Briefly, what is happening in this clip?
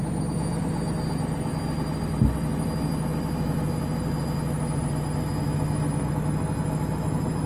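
Front-loading washing machine on its final spin with a half load.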